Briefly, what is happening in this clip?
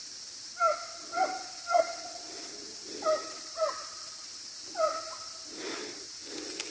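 Hunting dogs barking faintly, a string of short barks that each drop a little in pitch, coming in bunches of two or three with pauses between. They are baying at game that has gone to ground in a hollow log.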